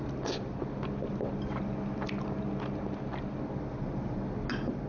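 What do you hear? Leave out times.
A person eating with wooden chopsticks: chewing, and sharp clicks of the chopsticks against a ceramic plate and bowl.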